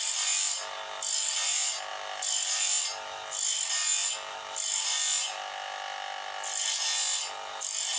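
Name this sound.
bench grinder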